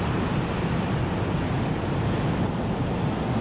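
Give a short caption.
Boeing 737 MAX 8's CFM LEAP-1B jet engines running at taxi power, a loud, steady rushing whine as the airliner taxis close by.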